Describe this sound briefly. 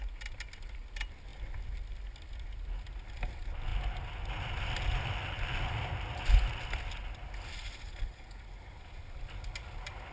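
Helmet-camera sound of a mountain bike riding a dirt singletrack: wind rumbling on the microphone and knobby tyres rolling over dirt and dry leaves. It is broken by several sharp thumps and rattles as the bike hits bumps.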